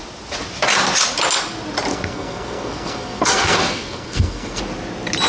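Hotel room door and latch clicking and knocking as it is opened and shut, with a dull thump, then the click of an elevator call button with a short high tone near the end.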